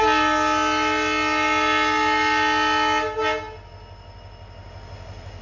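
Diesel locomotive horn of a WDP-4 sounding one long blast of about three seconds, then a short toot: the driver's signal that the train is about to start.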